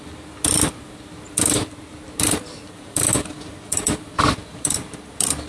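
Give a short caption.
A ratchet wrench clicking in a series of about a dozen short strokes, turning a spark plug down a plug well of the Kia's 1.6 L Gamma engine.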